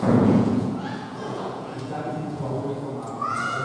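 Voices talking in a hall, with a loud thump about half a second in, and a high voice rising near the end.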